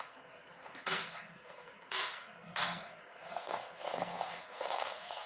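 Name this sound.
laptop keyboard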